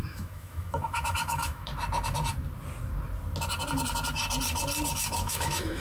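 The silver scratch-off coating of a Monopoly Gold scratch card being scratched away in rapid back-and-forth strokes. The scratching comes in two spells: one starts about half a second in, and a longer, denser one starts a little after two and a half seconds in.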